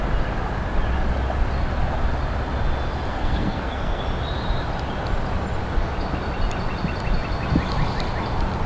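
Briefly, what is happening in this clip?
Steady outdoor background noise with a low rumble.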